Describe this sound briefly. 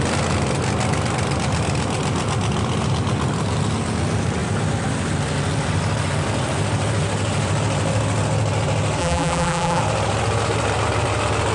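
Monster truck engines running at a loud, steady idle with a deep rumble as the trucks roll slowly past one after another.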